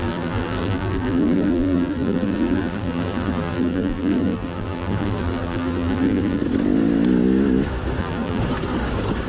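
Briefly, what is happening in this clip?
Dirt bike engine revving up and backing off over and over while riding.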